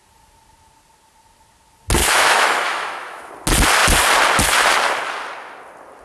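Explosive charges set off by safety fuse detonating on ice to break it up: one sharp blast about one and a half seconds in, then two more in quick succession about a second and a half later, each dying away over a second or two.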